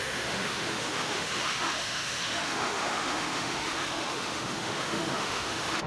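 High-pressure water spray from a hand-held pressure-washer lance, a steady hiss as the jet hits wet asphalt.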